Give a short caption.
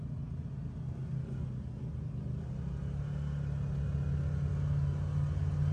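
Can-Am Maverick Sport side-by-side engine running while driving a muddy trail.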